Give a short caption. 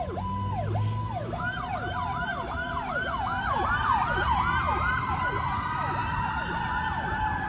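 Sirens of fire and ambulance units responding together.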